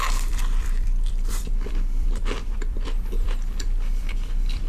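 Biting into a potato-filled samosa and chewing its crisp fried pastry: a run of irregular small crunches and mouth clicks.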